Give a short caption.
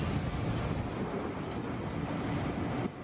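London Underground Central Line 1992 Stock train at the platform.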